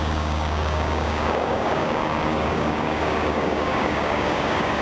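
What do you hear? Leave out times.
Nitro 200 paramotor's two-stroke engine and propeller running steadily in flight, its pitch drifting a little with the throttle, with wind noise over the microphone.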